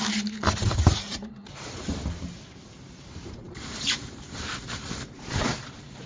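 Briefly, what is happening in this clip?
Packaging being handled while a boxed speaker is unpacked.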